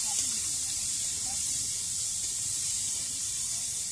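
Raw pork pieces frying in hot oil in an iron kadai: a loud, steady sizzle that starts sharply as the meat goes in.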